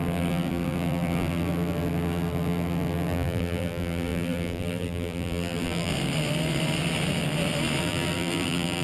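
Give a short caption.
Diesel pickup truck engines running on a sand drag run.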